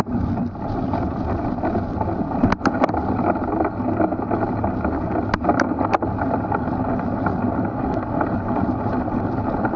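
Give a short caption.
Steady rush of wind on the microphone and tyre rumble from a cyclocross bike ridden over a muddy course.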